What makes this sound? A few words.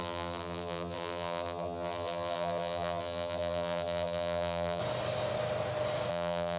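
freight train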